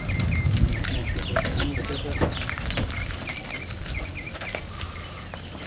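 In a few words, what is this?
bird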